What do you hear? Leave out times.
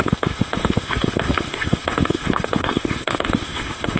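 Footsteps of a runner on a gravel fire road.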